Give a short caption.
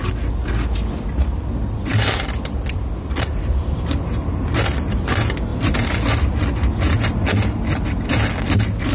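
Ferrocerium rod being scraped again and again to throw sparks onto cellulose-paper tinder.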